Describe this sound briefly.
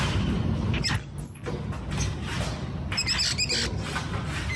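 Baby squirrels squeaking: short, high-pitched squeaks scattered through.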